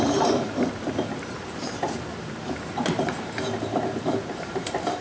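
Light clicks, taps and scrapes of a finned chainsaw cylinder being handled and repositioned against a mini lathe's chuck.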